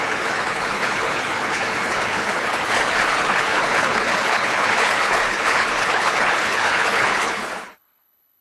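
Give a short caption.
Concert audience applauding.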